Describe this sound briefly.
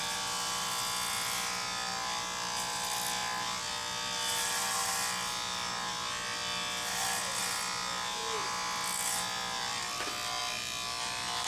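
Electric hair clippers running steadily.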